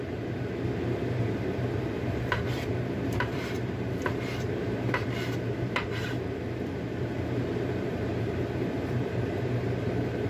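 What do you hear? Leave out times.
Kitchen knife slicing mushrooms on a cutting board.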